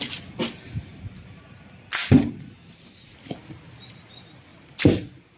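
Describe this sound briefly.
Homemade rubber-powered wooden pistol crossbow shooting bolts into a padded target.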